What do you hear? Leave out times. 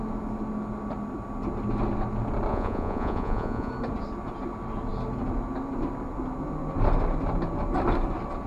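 Škoda 30Tr SOR trolleybus running on the road, heard from the cab: a steady electric drive hum whose tones slowly shift in pitch with speed, over road noise, with occasional short clacks.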